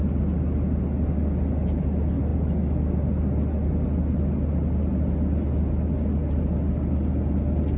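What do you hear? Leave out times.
Steady cabin drone of a Boeing 737-900 in flight: a deep, continuous rumble of engines and airflow.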